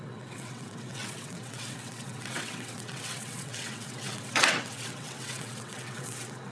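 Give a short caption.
Street food stall ambience: a steady low hum over constant background noise, with a few light clicks of a metal spatula while cream is spread into a crepe cone, and one sharp, louder knock later on.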